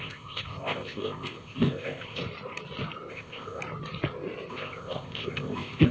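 Footsteps on a muddy dirt footpath: irregular soft steps and scuffs, with one louder step near the end.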